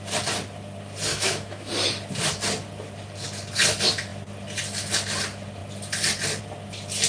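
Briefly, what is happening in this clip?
Spring onions being chopped with a knife on a chopping board.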